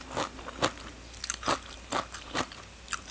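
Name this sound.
chewing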